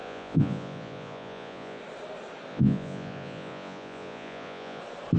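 Three steel-tip darts striking a Winmau dartboard one after another, each a short sharp thud about two and a half seconds apart, over a low murmur of the arena.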